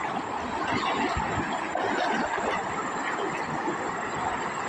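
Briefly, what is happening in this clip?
Shallow river water rushing over rapids.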